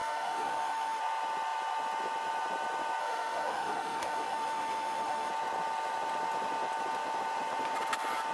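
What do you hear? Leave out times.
A steady machine hum with a high, even tone runs throughout.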